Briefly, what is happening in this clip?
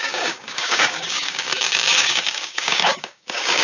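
Hands squeezing, rubbing and twisting a red 260Q latex modelling balloon: a loud, dense rubbing and rustling of the stretched latex.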